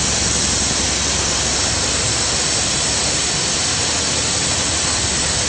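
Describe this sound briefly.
Automatic sanding machine's belt sanding head grinding the outer wall of a spinning aluminium pot: a steady high hiss.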